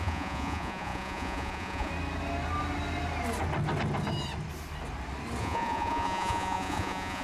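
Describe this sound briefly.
Heavy diesel earthmoving machinery running steadily with a deep, constant rumble.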